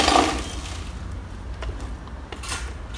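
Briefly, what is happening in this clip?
A long-handled garden tool scraping and clinking against gravelly ground.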